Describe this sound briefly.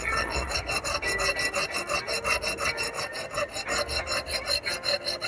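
A steel blade being sharpened by hand, with a sharpener stroked quickly and evenly back and forth along the edge in a steady rasping rhythm.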